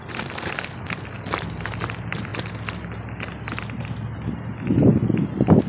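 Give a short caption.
Road traffic.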